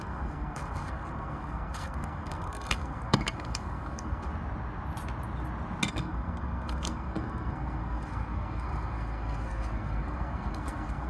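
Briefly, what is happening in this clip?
Small toy train parts being handled on a workbench: a few scattered sharp clicks and clinks of plastic and metal pieces over a steady background hiss.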